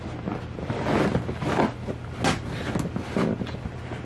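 Wirehaired dachshund in labour shifting and rooting in the whelping-box bedding: rustling of the pads and blanket, with two sharp knocks close together near the middle.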